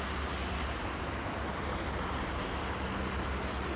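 Diesel locomotive, a Class 66 'Jimmy', running with a steady low engine rumble that does not rise or fall.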